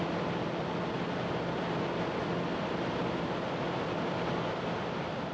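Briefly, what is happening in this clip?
Renault Clio R.S. Trophy 220's 1.6-litre turbo four-cylinder pulling at over 210 km/h, heard in the cabin under heavy wind and road noise.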